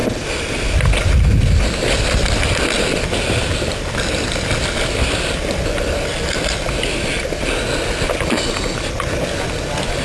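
Steady rustle of wind and movement noise on a body-worn camera's microphone, with a low rumble about a second in and a few scattered sharp clicks.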